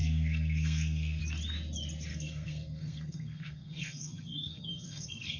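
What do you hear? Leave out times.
Small birds chirping over and over.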